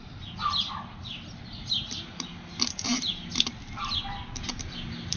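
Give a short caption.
Small birds chirping and singing, with many short, quick chirps repeated densely throughout and a few lower whistled phrases.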